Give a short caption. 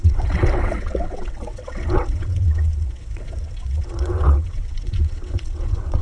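Underwater water noise heard through a camera housing on a speargun.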